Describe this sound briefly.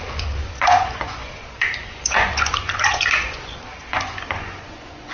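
Lemon juice concentrate ladled into a plastic storage box.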